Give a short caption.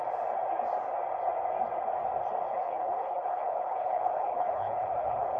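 Steady radio static from a scanner's speaker tuned to 27.205 MHz, CB channel 20: an even, band-limited hiss centred in the midrange.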